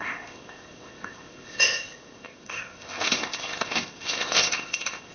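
A metal spoon clinks once against a glass bowl about one and a half seconds in, ringing briefly, then scrapes and rustles through a bowlful of sultanas as some are spooned out.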